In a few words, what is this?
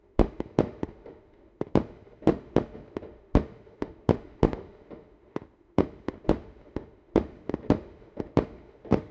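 firework cake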